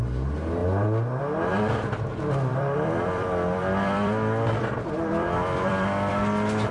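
Stage 3 big-turbo MK7 VW Golf R's turbocharged 2.0-litre four-cylinder accelerating hard from a standing start with traction control off, heard from inside the cabin. The engine note climbs and drops back at each upshift, several times over.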